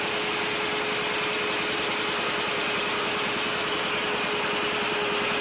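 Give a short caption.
Small stationary engine running steadily, driving a homemade well-drilling rig through belts, a chain and bevel gears, with a continuous mechanical clatter from the drive.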